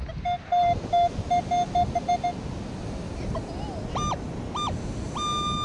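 Metal detector sounding off over a buried target: a run of short low beeps, then two short higher beeps and a held higher tone near the end. Wind rumble on the microphone and surf run underneath.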